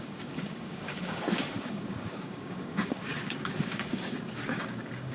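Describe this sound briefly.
Rustling and scattered crackles and taps of large pumpkin leaves brushing against the phone as it is pushed through the vines.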